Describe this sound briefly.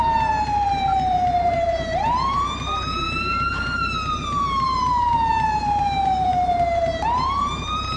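American fire truck siren sounding the wail: each cycle climbs quickly in pitch.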